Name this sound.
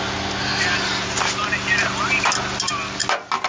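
wrench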